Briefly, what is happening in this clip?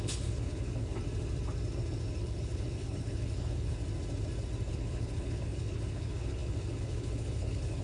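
Steady low rumble and hum of the train's idling machinery and air conditioning, heard inside a passenger coach while the train stands still.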